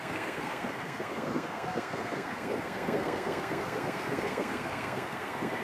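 Surf washing onto the beach in small breaking waves, with wind buffeting the phone's microphone.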